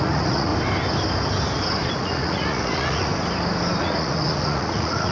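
Steady high-pitched insect drone, with a low rumble underneath and a few faint short chirps.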